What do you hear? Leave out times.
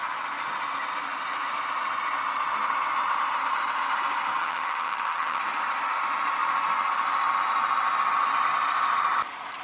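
HO scale model freight train rolling along the track.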